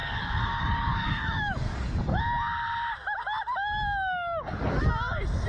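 Riders screaming as the Slingshot reverse-bungee ride launches them: two long, high-pitched screams, the second breaking up and sliding down in pitch at its end. A steady low rumble of wind buffets the microphone underneath.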